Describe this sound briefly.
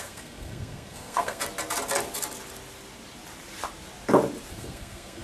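Sawn wooden beams being handled: scraping and clattering of timber as a beam is lifted.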